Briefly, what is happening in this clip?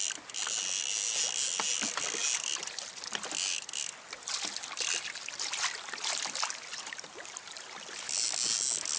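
Fishing kayak on a choppy sea.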